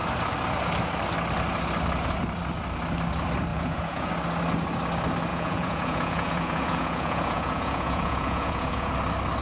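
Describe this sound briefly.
Mack MP7 10.8-litre inline-six turbo diesel of a Mack Granite dump truck running steadily.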